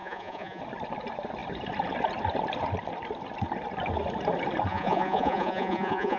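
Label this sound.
scuba regulator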